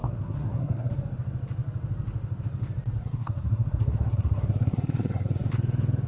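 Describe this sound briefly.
A 150 cc single-cylinder four-stroke Italika FT150 motorcycle engine running steadily at low revs with an even, rapid putter.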